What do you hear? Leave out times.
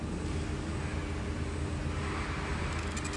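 20 W fiber laser marking machine with a steady low hum.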